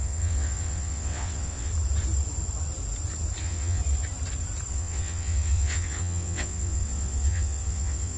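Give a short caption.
A steady, high-pitched insect drone, one unbroken tone, with scattered faint clicks and rustles over it.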